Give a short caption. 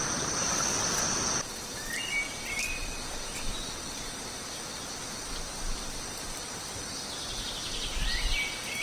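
Steady high-pitched trilling of a night insect chorus, crickets and cicadas.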